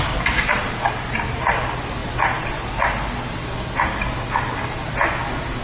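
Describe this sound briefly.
Pen stylus tapping and clicking on a Wacom graphics tablet during painting strokes.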